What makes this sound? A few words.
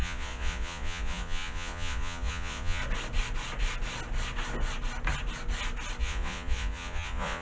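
sanding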